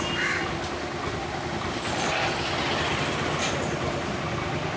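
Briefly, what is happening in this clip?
Roadside traffic: a steady hum of passing vehicles.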